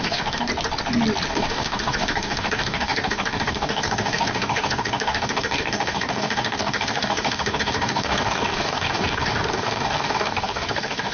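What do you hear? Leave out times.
Miniature model water pump running steadily, its small motor whirring while the outflow pours and splashes onto wet mud.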